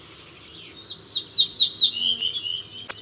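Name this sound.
bird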